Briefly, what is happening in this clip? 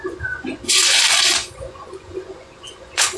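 Stick (arc) welding on steel angle bar with a small inverter welder.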